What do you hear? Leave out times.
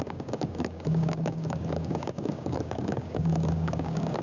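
Heavy rain drumming on an umbrella held close over the microphone: a dense, irregular patter of sharp drop hits.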